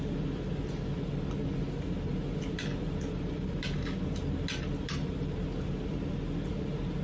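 Metal spoon clinking against ceramic plates about five times, in short sharp ticks, over a steady low hum of room machinery.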